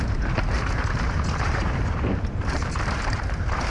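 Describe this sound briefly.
Mountain bike running fast down a dirt and stone trail: knobby tyres rolling over gravel and rocks and the bike rattling over the bumps, under a heavy low rumble of wind on the microphone.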